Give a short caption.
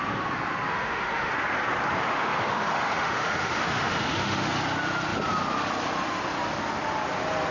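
Emergency vehicle siren wailing, each cycle rising quickly and falling slowly, over steady road traffic on a wet road.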